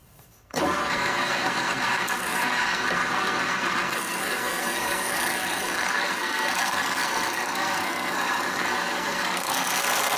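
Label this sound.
drill press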